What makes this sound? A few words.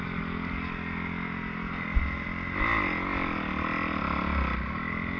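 dirt bike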